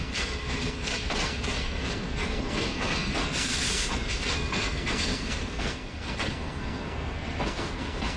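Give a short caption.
Express train wheels running over rail joints and points with a steady rumble and many sharp, irregular clicks, as the train runs into a station.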